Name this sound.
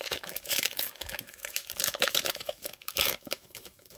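foil wrapper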